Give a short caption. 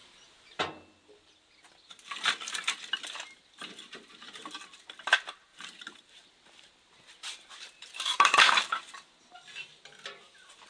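Kitchen dishes and utensils clinking and knocking at irregular intervals, some strikes ringing briefly.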